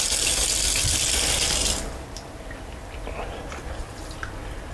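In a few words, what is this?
water tap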